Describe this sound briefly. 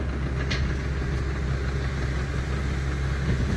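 Bulldozer's diesel engine running steadily under load while it pushes a root rake, with occasional clanks.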